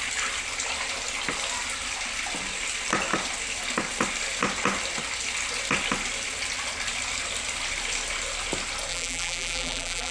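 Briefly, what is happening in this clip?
A spatula knocking and scraping against a metal mixing bowl as thick cake batter is scraped out into a tube pan, heard as short clusters of sharp clicks over a steady hiss.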